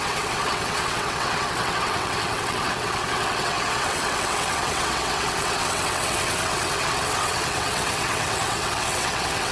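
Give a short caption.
Engine of a mobile band sawmill running steadily at a constant speed. Its low hum carries a dense, even mechanical hiss.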